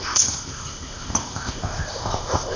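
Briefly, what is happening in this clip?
HO-scale model trains running on their track, the wheels making small, irregular clicks over the rail joints and points.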